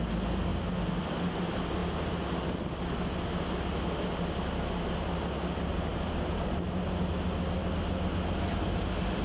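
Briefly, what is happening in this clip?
Boat engine running under way, with water rushing past the hull.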